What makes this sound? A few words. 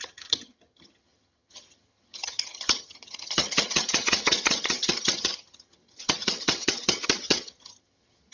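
plastic wrapper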